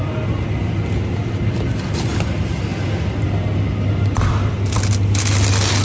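Supermarket ambience with a steady low hum from the freezer cabinets. A sharp click comes nearly four and a half seconds in, followed by a short noisy rustle near the end.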